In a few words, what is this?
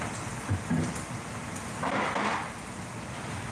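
kitchen items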